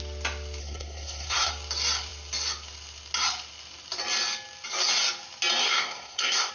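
Chopped onions frying in oil in a cast iron skillet, stirred with a metal spatula. The scraping strokes come about two a second from about one and a half seconds in, over a steady sizzle. The onions are sautéed first to condition the new pan.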